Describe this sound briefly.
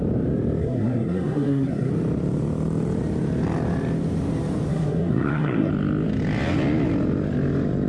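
Motorcycle engine running continuously while being ridden, its pitch rising and falling as the throttle opens and closes.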